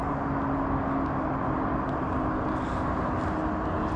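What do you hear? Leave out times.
Steady low rumble of distant motor traffic.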